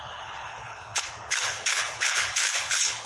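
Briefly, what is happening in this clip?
Cordless driver backing out a thermostat-housing bolt on a Toyota 2GR-FE V6 engine.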